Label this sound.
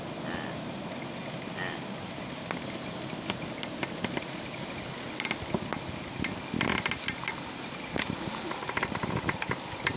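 insect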